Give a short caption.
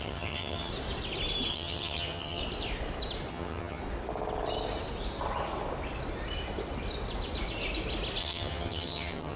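A continuous chorus of songbirds singing, with many overlapping chirps and trills, over a steady low background hiss.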